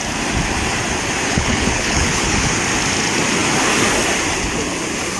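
Sea surf washing steadily on the shore, with wind buffeting the microphone.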